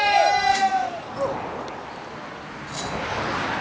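A woman screams as she drops backward off a bridge on a bungee jump: one high, held scream lasting about a second, followed by a steady rushing noise.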